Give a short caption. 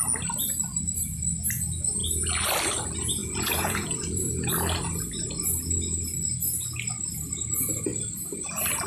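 Shallow stream water splashing and sloshing in irregular bursts as someone wades and gropes through it by hand, over a steady high chirring of night insects.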